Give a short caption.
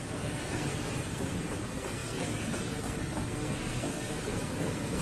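Double-stack container train's well cars rolling past at close range: a steady rumble and rattle of steel wheels on the rails.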